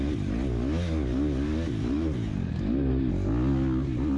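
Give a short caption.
KTM 250 SX-F Factory Edition's single-cylinder four-stroke motocross engine with an FMF exhaust, revving up and down constantly as the bike is ridden hard over a rough dirt trail, heard from a camera mounted on the bike.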